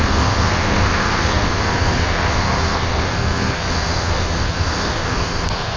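Wind buffeting the phone's microphone: a loud, steady rumbling noise, with a single sharp click near the end.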